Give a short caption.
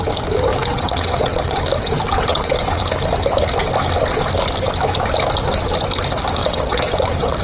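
Water trickling and splashing steadily in a small stream.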